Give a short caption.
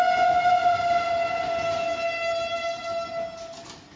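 WAG5 electric locomotive's horn.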